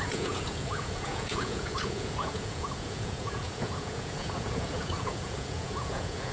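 Woven bamboo cage creaking and clicking with scattered light scratches and squeaks as black ducks are pushed into it and shift about inside.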